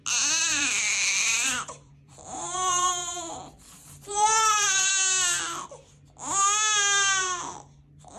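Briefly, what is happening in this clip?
Infant crying: about six loud wails with short pauses between.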